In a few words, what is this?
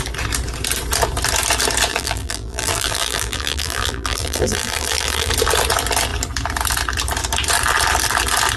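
plastic bag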